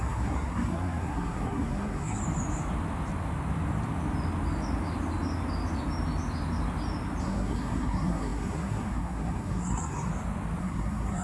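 Steady low rumble with faint, high-pitched bird chirps scattered through it, a cluster of quick short notes in the middle and a few single chirps near the end.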